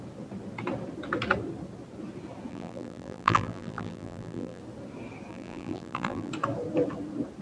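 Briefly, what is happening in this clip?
Computer keyboard being typed on: faint, irregular key clicks, some single and some in quick clusters.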